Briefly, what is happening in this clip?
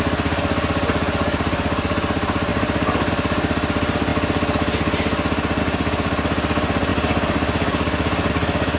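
The 6.5-horsepower gasoline engine of a belt-driven pressure washer running steadily, with the hiss of the high-pressure water spray. The pump pulleys have just been aligned so that it runs quietly.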